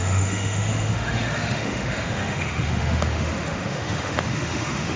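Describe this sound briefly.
Steady traffic noise at a busy city intersection: many motorcycles, cars and buses running and passing, with a low engine hum underneath and a few faint short high tones.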